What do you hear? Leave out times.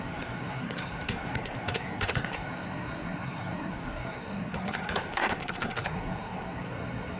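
Keychron K8 Pro mechanical keyboard's keys clacking in short, irregular clusters of a few strokes each.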